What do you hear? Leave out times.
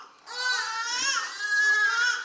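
Infant crying.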